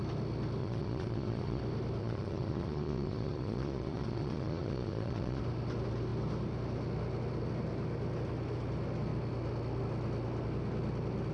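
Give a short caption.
Tractor running steadily while pulling a New Holland 488 haybine (mower-conditioner) cutting hay: a steady engine drone with a thin high whine.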